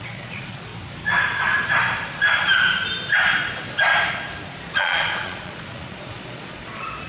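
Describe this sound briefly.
An animal giving short, harsh bark-like calls, about nine of them at irregular intervals.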